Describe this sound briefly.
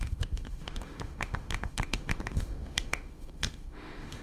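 Old Russian camera lens handled close to the microphone: a dense, irregular run of small sharp clicks and taps.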